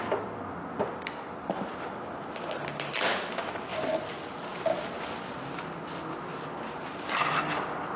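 Clear plastic wrapping crinkling and crackling as it is handled and pulled off a multimeter, in scattered short rustles, with a louder burst about two and a half seconds in and another near the end.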